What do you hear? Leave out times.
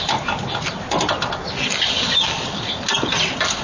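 Cat giving short, high, falling mews now and then, amid scattered clicks and taps.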